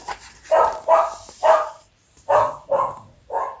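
Dog barking: six short barks in two runs of three.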